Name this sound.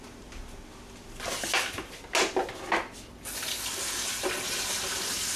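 water tap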